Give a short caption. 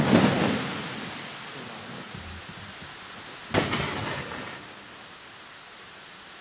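Aerial firework display shells bursting.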